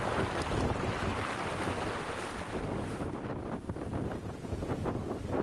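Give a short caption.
Shallow stream rushing over rocks in a riffle, a steady hiss of moving water.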